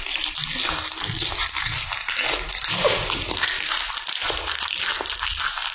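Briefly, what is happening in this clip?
A kitten chewing and crunching food close to the microphone: a dense, continuous run of wet crunches and clicks.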